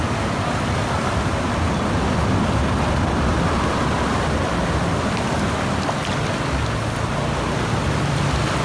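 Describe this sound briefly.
Steady rush of fast-flowing river water pouring through and below a sluice gate.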